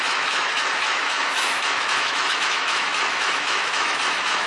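Machinery running with a steady rhythmic clatter, about four to five knocks a second, over a constant mechanical hiss.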